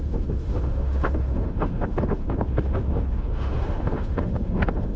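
Heavy wind buffeting the microphone of a camera riding on the towing truck: a steady low rumble and rush, broken by frequent irregular crackles and knocks.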